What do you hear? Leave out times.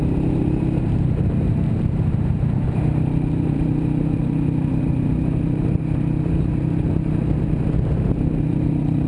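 Yamaha V Star 650 Custom's air-cooled V-twin engine running steadily at highway speed, with wind and road noise.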